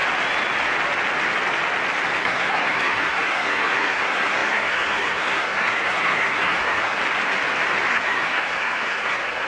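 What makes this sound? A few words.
audience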